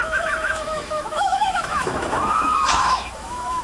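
High-pitched vocal squeals, held and wavering, with a sharper cry about three seconds in.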